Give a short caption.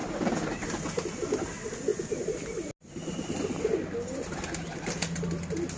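Several domestic pigeons cooing over one another, with scattered sharp clicks and taps.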